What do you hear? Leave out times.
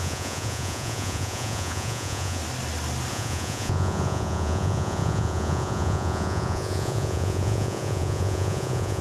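Engine of a wooden river taxi boat under way, running with a steady low pulsing beat over a constant hiss of water and wind.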